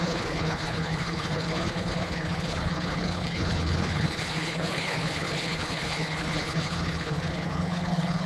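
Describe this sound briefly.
Drone motors and propellers humming steadily, heard from on board.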